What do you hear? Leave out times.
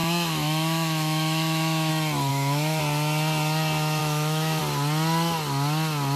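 Two-stroke chainsaw revving up and cutting through wood at full throttle, its pitch wavering under the load of the cut.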